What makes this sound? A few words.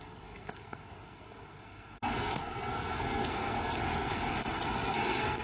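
rain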